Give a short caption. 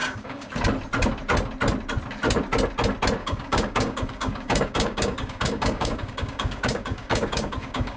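Changfa S195M single-cylinder diesel engine running just after a hand-crank cold start at −17 °C. It fires in loud separate knocks that quicken as it warms.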